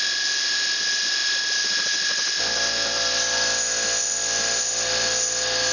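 Converted Grizzly G0704 CNC mill clearing a pocket in an aluminum block with a quarter-inch four-flute carbide end mill at 3000 RPM, a steady faint machine whine. About two seconds in, a lower hum with several steady tones joins, and it drops away shortly before the end.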